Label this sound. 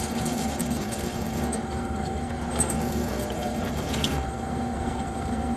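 drill press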